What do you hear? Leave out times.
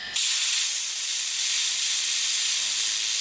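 Compressed air blasting from a blow gun onto an opened hard drive's platter.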